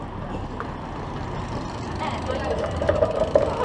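Steady wind and tyre-rolling noise on a camera carried by a rider on a fat-tyre e-bike, with a couple of small clicks. Indistinct voices come in during the second half.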